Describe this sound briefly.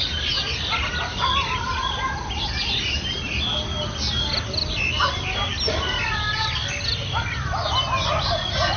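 Many small birds chirping continuously.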